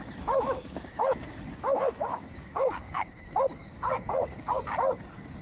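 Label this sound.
dog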